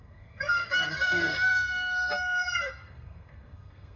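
A rooster crowing once: a single long crow of about two seconds, beginning about half a second in and rising to a held pitch before it breaks off.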